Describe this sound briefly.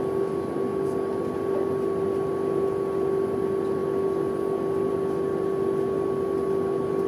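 Steady electric hum of a rolled ice cream machine's refrigeration compressor running to keep the steel cold plate frozen.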